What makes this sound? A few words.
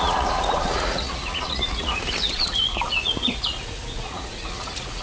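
bird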